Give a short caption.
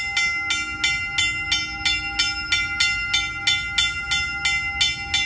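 Lift-bridge warning bell ringing without pause.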